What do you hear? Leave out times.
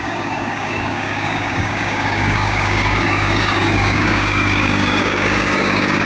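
Massey Ferguson 245 tractor's three-cylinder diesel engine working under load, pulling a heavily loaded trailer up a slope on a dirt track.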